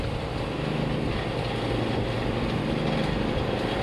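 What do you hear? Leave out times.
Husqvarna front-deck ride-on mower running steadily with its cutting deck engaged, mowing tall rough grass and weeds. The engine grows a little quieter as the mower moves away.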